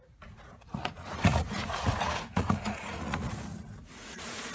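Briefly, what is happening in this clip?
Dry crushed mustard stalks and pods rustling and crackling in a plastic tote, with irregular knocks and scrapes of the plastic as the tote is handled and tipped.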